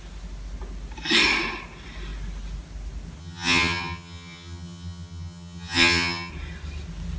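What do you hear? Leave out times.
A woman breathing hard as she does weighted dumbbell squats.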